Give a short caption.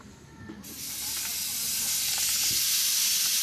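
Marinated webfoot octopus (jjukkumi) sizzling in a hot pan.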